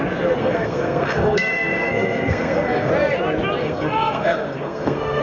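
Boxing ring bell struck once, a bright ringing tone that fades over about a second and a half, signalling the start of round two. Steady crowd chatter runs underneath.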